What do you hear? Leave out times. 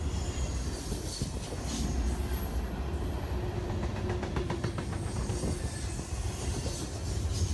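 Freight train cars rolling past close by: a steady rumble of steel wheels on the rails, with scattered clicks as the wheels cross the rail joints.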